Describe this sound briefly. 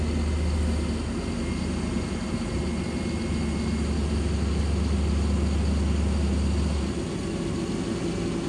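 Diesel engine of a digger-derrick truck running while the hydraulics work the boom.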